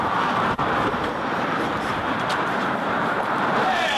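Steady, loud city street traffic noise, with a momentary dropout just under a second in.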